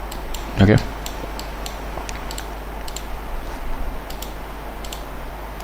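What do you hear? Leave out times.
Light computer mouse clicks, irregular and scattered, about a dozen.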